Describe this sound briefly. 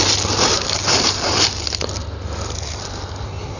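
White gravel poured from a bag into a hole around buried irrigation valves.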